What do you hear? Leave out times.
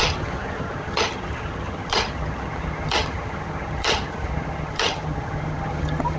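Ceramic knife slicing a banana on a wooden cutting board.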